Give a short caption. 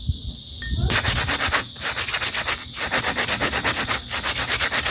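A hand-held pad rubbed rapidly back and forth along twisted brass wire on a steel block, a dense scraping sound of sanding.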